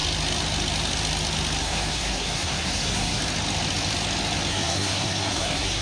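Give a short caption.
Engine of a sand dredger pump running steadily under load, with the rushing of a high-pressure water jet and churning sand slurry being sucked up.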